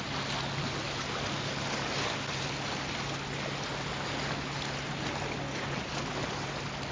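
Sea waves washing and splashing over shoreline rocks, with a steady low hum underneath.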